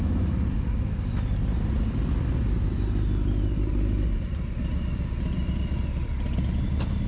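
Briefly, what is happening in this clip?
Motorcycle engines at low speed, a Kawasaki Concours 14 carrying the microphone with a Harley-Davidson touring bike close by, over a heavy low wind rumble.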